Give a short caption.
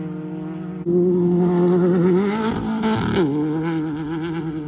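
Off-road race cars' engines revving hard as they go by, the pitch climbing and dropping with the throttle.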